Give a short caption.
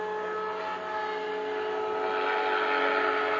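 Radio-controlled model aircraft flying overhead.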